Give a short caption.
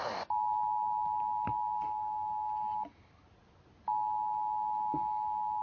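EAS attention signal.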